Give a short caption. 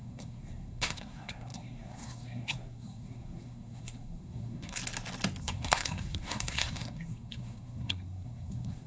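Close-mouthed chewing and crunching of an apple snack.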